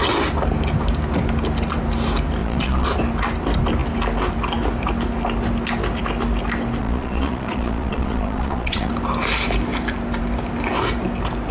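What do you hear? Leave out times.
Close-up mouth sounds of a person biting and chewing braised meat.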